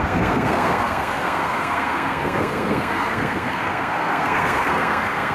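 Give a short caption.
Traffic on a multi-lane city street: a steady wash of cars driving past.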